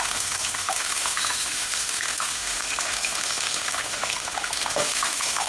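Two batter-coated chicken pieces deep-frying in hot oil: a steady sizzling hiss dotted with many small crackles.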